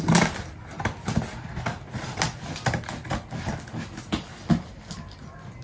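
A cardboard box and its packaging being handled and opened: irregular clicks, taps and rustles, a few sharper than the rest.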